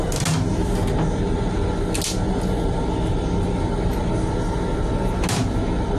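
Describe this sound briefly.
Steady hum and rumble of an M7 electric railcar, heard from inside its restroom, with a few sharp plastic clacks from the toilet seat being handled and pushed up against the lid.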